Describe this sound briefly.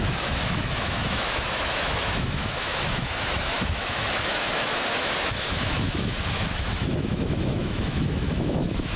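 Steady rushing of a waterfall, with uneven low gusts of wind noise on the microphone coming and going over it.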